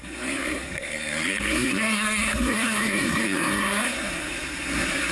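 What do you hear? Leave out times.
Motocross dirt bike engine being ridden hard, its pitch rising and falling again and again as the throttle opens and closes and it shifts gears, with short knocks from the bike over the rough track.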